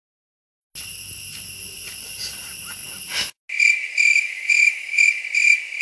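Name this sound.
cricket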